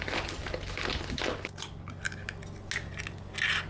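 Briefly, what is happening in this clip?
A paper muffin-mix packet crinkles as dry mix is shaken into a stainless steel pitcher.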